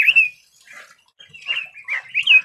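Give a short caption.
Red-billed leiothrix singing.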